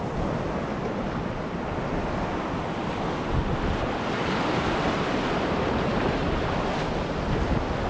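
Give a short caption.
Rushing whitewater around a kayak running a small low-water rapid and the riffles below it, with some wind noise on the microphone.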